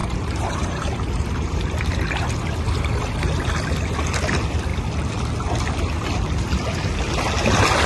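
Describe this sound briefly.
Small waves lapping and splashing at the rocky water's edge over a steady low rumble.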